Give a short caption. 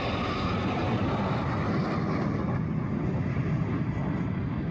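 Jet noise from a formation of eight KAI T-50B Golden Eagle jets flying past.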